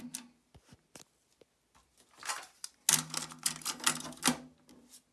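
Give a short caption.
Plastic clicks and clatter of a Sherwood DD-1010C cassette deck being worked by hand.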